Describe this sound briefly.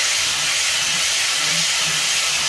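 A loud, steady hiss that does not change, with faint muffled voices underneath.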